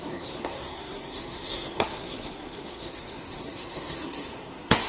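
Chalk writing faintly on a blackboard: soft scratching strokes, with a light tap about two seconds in and a sharper tap near the end.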